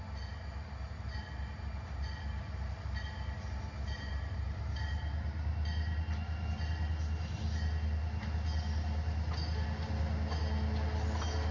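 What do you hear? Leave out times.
Grade-crossing warning bell dinging in a steady rhythm while an approaching Vermont Railway diesel locomotive's low engine rumble grows steadily louder.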